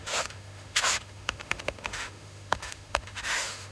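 Fingers working a phone's touchscreen: a few faint, sharp taps among soft rubbing swishes.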